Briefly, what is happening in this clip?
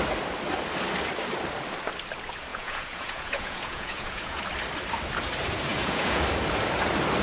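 Ocean surf: waves breaking and washing in.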